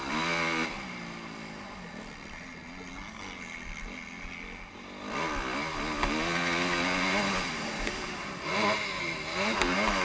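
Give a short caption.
Honda CRF250R's single-cylinder four-stroke engine revving up and falling back again and again as the bike is ridden hard over motocross jumps and through turns.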